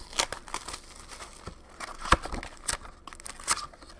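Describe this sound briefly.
Plastic shrink-wrap on a box of hockey card packs being slit with a hobby knife and torn off, crinkling and tearing in irregular bursts.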